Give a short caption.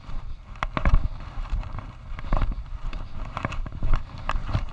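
Skis sliding and scraping over packed snow on a downhill run.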